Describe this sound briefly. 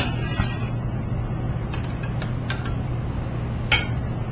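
A spatula clinking and scraping against a stainless steel frying pan and a ceramic plate as salmon bites are lifted onto the plate: a handful of sharp clinks.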